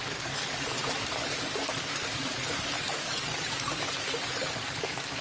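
A small waterfall trickling down a rock face and splashing into a shallow pool: a steady rush of running water that cuts off suddenly near the end.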